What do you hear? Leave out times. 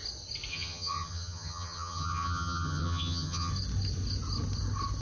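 Birds chirping over a steady, evenly pulsing chorus of insects.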